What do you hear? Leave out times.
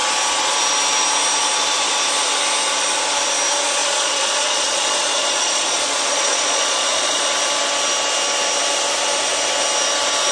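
Steady, unchanging machine whir with a constant hum running under it, like a small motor or fan.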